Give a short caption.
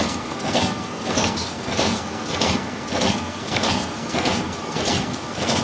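Mineral jigging machine running.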